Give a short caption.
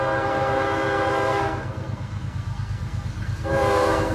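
CSX GE ES44AC diesel locomotive sounding its air horn for a road crossing: a long blast, a short one.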